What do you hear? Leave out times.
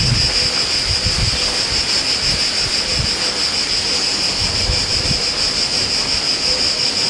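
Steady high buzzing of cicadas with a fine pulsing texture.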